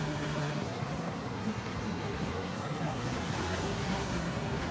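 Steady road traffic noise: a continuous rush of passing vehicles with a low engine hum underneath.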